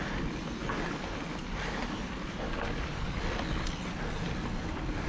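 Mountain bike being ridden, heard from a chest-mounted action camera: a steady rush of wind on the microphone and tyres rolling over the trail, with a few faint clicks.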